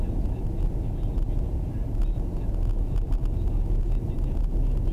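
Steady low rumble of road and engine noise inside a car's cabin while it drives along at a steady speed.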